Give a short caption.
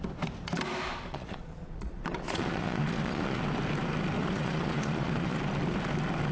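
Food processor motor chopping chunks of raw blackfin tuna into a mince.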